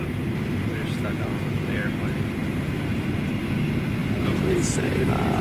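Steady cabin noise of a jet airliner: an even, low rumble with a hiss of airflow over it.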